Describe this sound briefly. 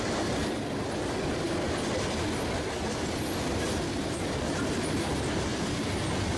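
Freight train of covered hopper cars rolling past: a loud, steady rumble and clatter of steel wheels on the rails, with a few brief high wheel squeals.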